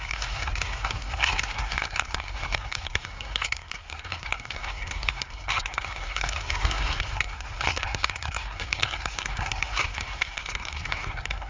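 Dishwasher mid-cycle, heard from inside the tub: the circulation pump's low hum under a dense crackle of water jets from the spray arm splashing against the racks and walls. Near the end the spraying lets up while the hum continues.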